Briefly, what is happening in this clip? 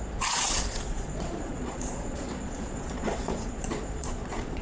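Close-miked eating of a crispy puff-pastry aloo patty: flaky crust crunching and crackling as it is bitten and chewed, with many small crackles and mouth clicks.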